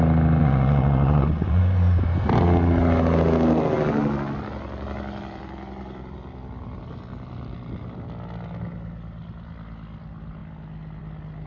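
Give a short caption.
Semi trucks passing with their compression-release engine brakes (Jake brakes) on: a loud, even, rapid exhaust chatter.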